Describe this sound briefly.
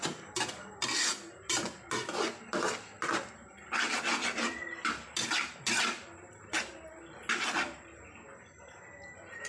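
A metal spatula scraping and stirring across a dark metal frying pan as an egg and tomato mixture cooks, in quick, irregular strokes.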